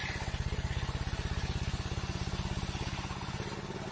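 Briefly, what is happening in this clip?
Engine of a mobile circular sawmill running steadily.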